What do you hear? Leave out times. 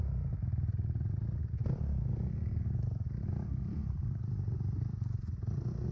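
Dirt bike engine running at low, uneven revs on a rocky trail, with scattered knocks and stones clattering.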